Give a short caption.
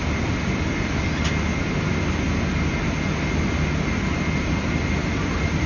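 Steady cabin noise inside a Boeing 777-300ER being pushed back before engine start: a low rumble under the rush of the cabin air-conditioning, with a thin steady whine.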